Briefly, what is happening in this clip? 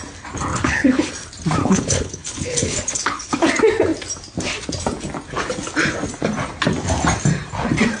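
A dog making short, irregular vocal sounds during rough play-wrestling.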